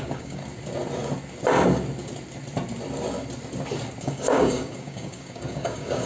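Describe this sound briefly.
Chef's knife cutting carrots on a wooden cutting board.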